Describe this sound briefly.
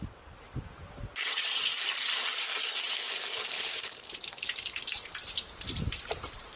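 Water running from an outdoor metal tap into a clay bowl of dried berries being rinsed, splashing and spilling over the bowl's rim onto wet concrete. The sound of the flow changes abruptly several times.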